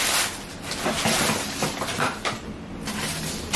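Rustling and handling of packaged baby clothes as items are picked up and sorted, with a few light knocks and clicks, the sharpest a little past one and a half seconds in.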